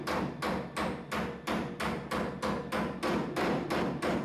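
Rapid, steady hand-hammer blows, about three to four a second, on a freshly tack-welded sheet-metal rust-repair patch in a 1978 Chevy C10 cab's windshield frame, beating the patch down flush with the surrounding metal.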